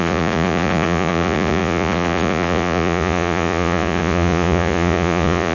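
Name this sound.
bumblebee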